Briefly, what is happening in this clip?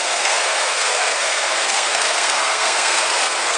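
A truckload of loose metal cans sliding and tumbling out of a tipper truck's raised body onto a heap, a dense, steady metallic clatter.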